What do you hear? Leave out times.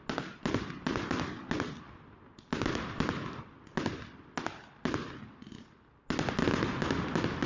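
Fireworks display: aerial shells bursting in a rapid, uneven string of sharp bangs, many close together in quick clusters, some trailing off in an echo.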